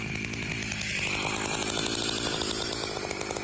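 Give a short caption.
Two-stroke chainsaw cutting into the trunk of a cracked spruce being felled.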